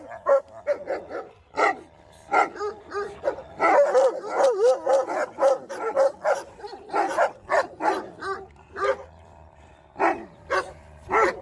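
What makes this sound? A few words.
dog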